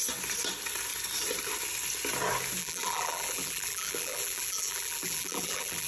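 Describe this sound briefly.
Sliced onion and garlic sizzling in oil in an aluminum pot.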